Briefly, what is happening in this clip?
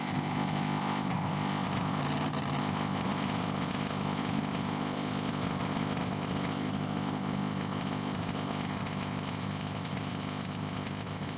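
A pulling tractor's engine on a test run.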